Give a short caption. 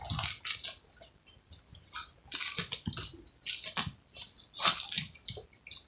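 A dog chewing seaweed, in several short bouts of clicky chewing with pauses between.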